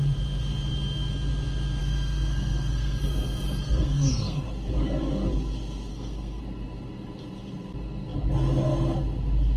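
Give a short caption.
Okuma M560-V vertical CNC mill cutting a 7075 aluminum part under flood coolant.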